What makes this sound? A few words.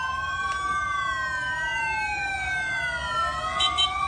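siren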